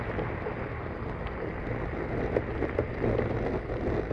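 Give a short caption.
Wind buffeting a bicycle-mounted camera's microphone over steady road rumble while riding.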